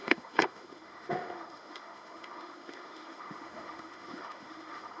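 Underwater ambience: a steady, muffled hiss of moving water. It is broken near the start by two sharp clicks about a third of a second apart, then a softer knock just after a second.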